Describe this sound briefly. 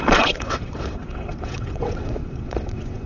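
Paddling a wooden canoe.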